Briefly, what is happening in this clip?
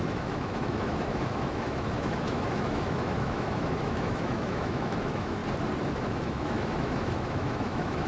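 Steady rain from a thunderstorm falling as an even hiss, with no clap of thunder.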